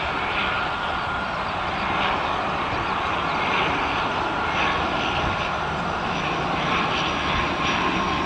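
ATR 72 turboprop on final approach, gear down, its engines and propellers running with a steady drone and a thin whine that sinks slightly in pitch. The sound grows gradually louder as the aircraft closes in.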